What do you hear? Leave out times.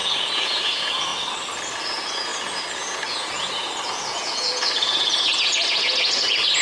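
Woodland birdsong.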